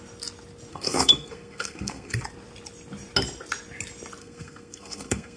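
Metal fork clinking and scraping against a ceramic bowl: scattered light clicks, the clearest about a second in with a brief ring.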